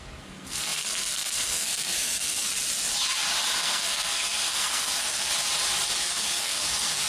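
Raw flap steak sizzling as it is laid on a hot Blackstone griddle. The sizzle starts suddenly about half a second in, grows louder about two and a half seconds in as the rest of the steak goes down, and then holds steady.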